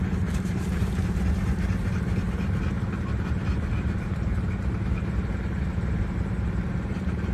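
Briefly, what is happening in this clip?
Mother dog panting steadily while nursing her newborn litter, over a constant low hum.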